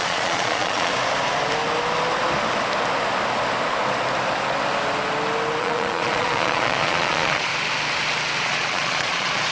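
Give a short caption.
Cars and a utility truck driving slowly through deep floodwater: engines running under a steady rush and splash of water.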